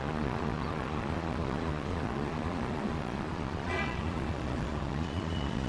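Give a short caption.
Steady outdoor rumble of road traffic.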